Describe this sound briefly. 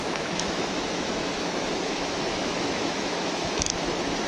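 Steady rush of fast-flowing creek water below a dam.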